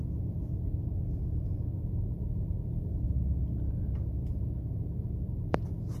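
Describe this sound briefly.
Car's engine and road rumble heard from inside the closed cabin as it rolls slowly along, a steady low rumble with a few short clicks.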